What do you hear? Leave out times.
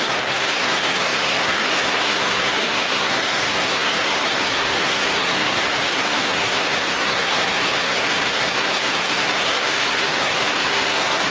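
Steady, even outdoor hiss with no distinct events: no birdsong, calls or knocks.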